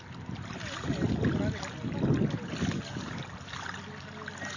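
River water splashing and swishing as a hand is dragged through it beside a boat, with two louder swishes about one and two seconds in.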